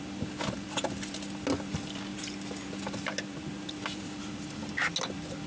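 Scattered small knocks, clicks and rustles of brewing gear being handled, the loudest knock about one and a half seconds in and a quick cluster near the end, over a steady low hum.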